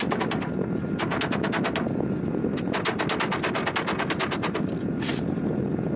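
A wooden mallet rapidly tapping thin galvanized sheet-metal flashing against a square steel tube, bending it into a fold. Three runs of quick taps come at about ten a second, the longest in the middle, and a short scraping rush follows near the end.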